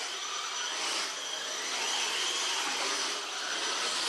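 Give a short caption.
Electric Hot Bodies Cyclone WCE RC drift car driving on carpet.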